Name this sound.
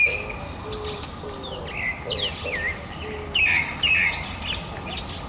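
bird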